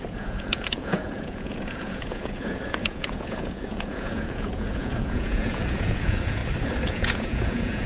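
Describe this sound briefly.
Lynskey Live Wire SL titanium mountain bike riding down dirt singletrack: a steady rumble of tyres on the trail mixed with wind buffeting the camera microphone, with scattered sharp clicks and rattles from the bike.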